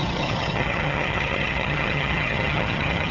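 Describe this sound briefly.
Scania R480 tractor unit's diesel engine idling steadily.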